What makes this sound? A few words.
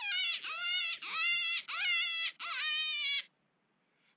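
predator call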